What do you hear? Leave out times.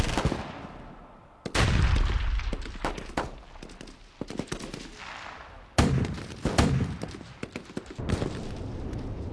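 Gunfire: irregular single shots and rattling bursts of rapid fire.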